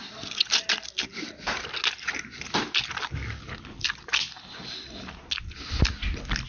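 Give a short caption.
A person chewing a mouthful of meatballs and pasta right at the microphone, with irregular sharp mouth clicks and smacks.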